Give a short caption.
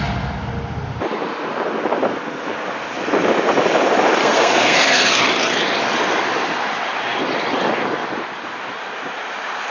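Emergency vehicles passing on the road in several short clips cut together: fire engines and a fire department car going by, with engine and road noise.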